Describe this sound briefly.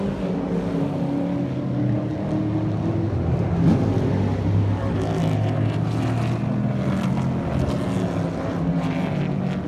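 Super Truck race truck engines running at racing speed as several trucks lap the track, their pitch repeatedly rising and falling as they pass and accelerate out of the turns.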